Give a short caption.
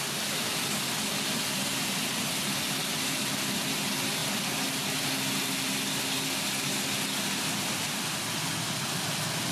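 Chicken pieces and onion rings sizzling on a flat-top griddle, a steady hiss, with a faint low hum underneath.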